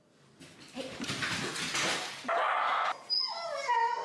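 Dog barking and whining, set off by a doorbell, ending in a drawn-out falling whine.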